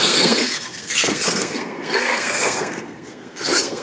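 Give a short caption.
Radio-controlled scale monster truck driving over dirt: the motor and drivetrain running in repeated surges as the throttle is worked, with tyres scrabbling on the dirt.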